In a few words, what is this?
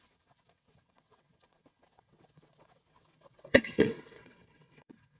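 pan lid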